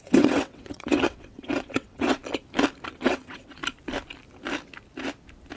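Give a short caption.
Close-miked eating sounds: a person biting and chewing crisp food.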